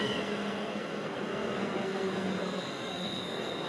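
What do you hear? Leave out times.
London Midland Class 350 Desiro electric multiple unit running past along the platform, with wheel rumble on the rails and a high electric whine.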